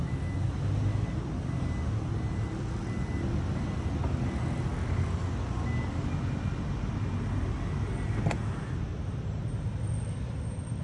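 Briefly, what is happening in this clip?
Steady low rumble of vehicle traffic.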